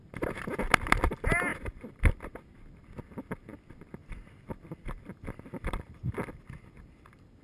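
Footsteps and gear rattling as a player runs over dry grass and sandy dirt: a loud flurry of knocks and scuffs in the first two seconds, with a brief squeak-like voice sound, then lighter, irregular steps and rustles that die away near the end.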